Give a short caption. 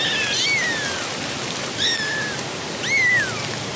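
Young kittens mewing.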